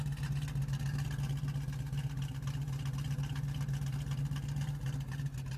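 Chevrolet 350 small-block V8 with headers and a dual exhaust idling steadily at the tailpipes, an even rumble with no revving.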